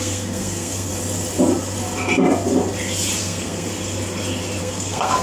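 A few short knocks and clatters of kitchen bowls being handled (a red plastic bowl and an enamel pot), the sharpest about two seconds in and a small cluster near the end, over a steady low hum.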